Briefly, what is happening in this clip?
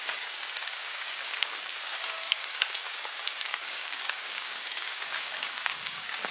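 Steady rain falling on forest leaves and a tarp shelter: a continuous hiss thick with separate drop hits.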